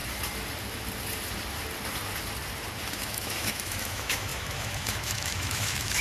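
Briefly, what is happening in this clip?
A steady rain-like hiss with scattered small clicks.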